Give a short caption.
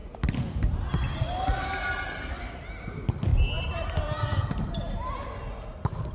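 Volleyball being played in a large, echoing gymnasium: players' voices calling out at intervals, mixed with repeated thumps of the ball being hit and bounced on the wooden floor.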